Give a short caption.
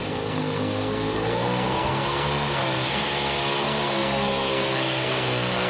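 Loud supercharged engines of a modified pulling tractor at full throttle, dragging the weight sled down the track.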